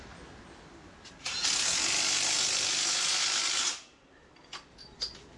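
A power tool runs in one loud burst of about two seconds and cuts off abruptly, followed by a few light clicks.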